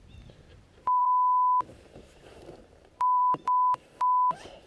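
Censor bleeps: a steady 1 kHz tone dubbed over the audio four times, one long bleep about a second in and then three short ones in quick succession near the end, blanking out swearing.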